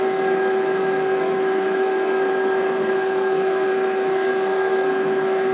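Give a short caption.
Steady hiss with a constant pitched hum and its overtones, unchanging: machine or electrical noise rather than the match audio.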